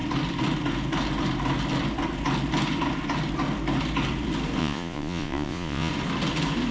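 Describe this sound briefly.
Metal shopping trolley rolling over a tiled floor.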